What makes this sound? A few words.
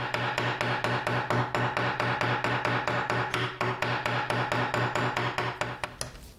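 power tool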